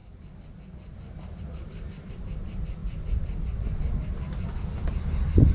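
Insects chirping in a fast, even, high-pitched pulse, about seven or eight pulses a second, over a low rumble that grows louder near the end.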